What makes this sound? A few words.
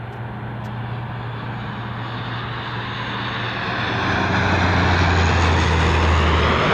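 jet aircraft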